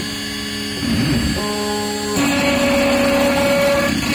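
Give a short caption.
CNC router spindle with an end mill cutting into aluminium plate.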